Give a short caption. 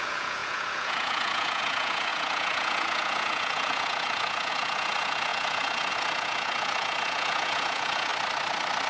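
Vintage tractor engine running steadily as it pulls a trailed plough through stubble.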